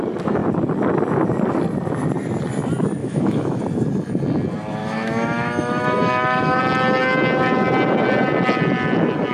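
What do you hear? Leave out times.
Extreme Flight Extra 300 LX radio-controlled aerobatic plane taking off and flying.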